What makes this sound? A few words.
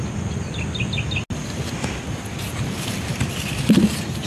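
field ambience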